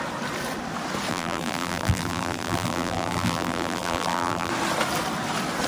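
North Fork of the Virgin River flowing and splashing in a continuous rush of water, broken by a few short, sharp sounds, the loudest a little over one and a half seconds in.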